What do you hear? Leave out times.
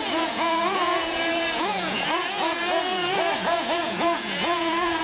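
Several small nitro engines on 1/8-scale R/C cars running together, their high-pitched whines rising and falling as the throttle opens and closes.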